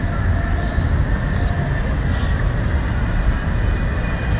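Steady city street noise: a low, even rumble of traffic with faint scattered higher sounds over it.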